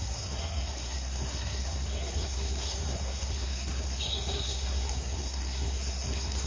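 Rural outdoor ambience: a steady hum of crickets and insects with a few faint bird chirps over a constant low rumble.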